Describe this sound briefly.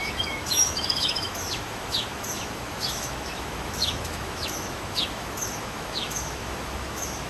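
Small songbirds chirping.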